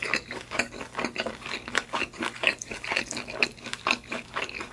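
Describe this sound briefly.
Close-miked wet eating sounds: a rapid run of smacking, clicky chewing.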